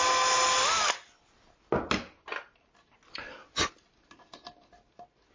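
Power drill driving a 1/16-inch bit to pre-drill a pilot hole in wood: a steady motor whine for about a second and a half that rises briefly in pitch just before it stops. Then scattered light clicks and knocks as the small metal load cell is handled and set in place.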